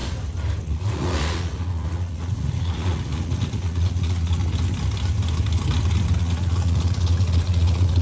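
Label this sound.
car engine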